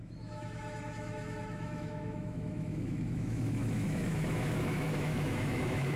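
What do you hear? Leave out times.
Train horn sounding.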